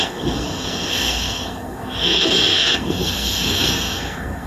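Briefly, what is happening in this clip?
German shorthaired pointer puppy snoring in its sleep.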